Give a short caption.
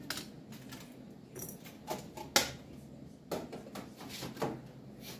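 Scattered small clicks and rattles of a black plastic case being handled and USB flash drives taken out of it.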